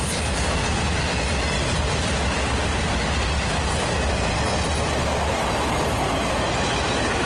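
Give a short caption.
CSX intermodal freight train of trailers and containers on flatcars passing at speed: a steady, loud rush of steel wheels on rail.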